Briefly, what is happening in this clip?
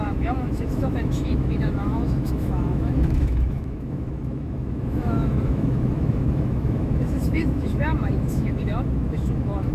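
Steady road and engine rumble inside the cab of a moving camper van.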